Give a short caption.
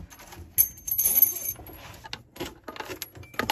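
Small metal clinks and clicks with scraping and rubbing, as a faucet mounting washer and nut are slid up a braided hose and the nut is threaded on by hand.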